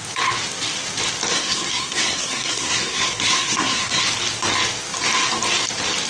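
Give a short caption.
Chana dal and urad dal sizzling in hot oil in a granite-coated pan, browning for the chutney's tempering, while a perforated metal ladle stirs them with repeated scrapes and clicks against the pan.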